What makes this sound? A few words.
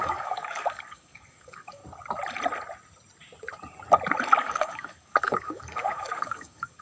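boat paddle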